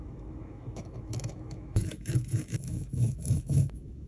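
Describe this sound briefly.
A rubber brayer rolled back and forth across the surface of a carved wooden coaster, inking it black.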